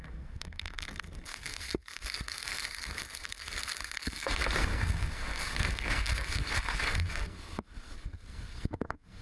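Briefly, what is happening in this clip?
Hurricane wind and surf crashing, gusting unevenly and buffeting the microphone with a low rumble.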